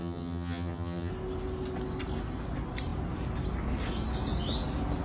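Close-up chewing and mouth smacks of someone eating a mouthful of stir-fried rice noodles, with short clicky sounds throughout. A few high chirps come about three and a half seconds in.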